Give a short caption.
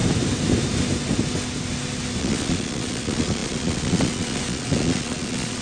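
Supercharged 1.6-litre four-cylinder of a 2006 Mini Cooper S JCW race car, heard from inside the cabin: running at low revs through a slow corner.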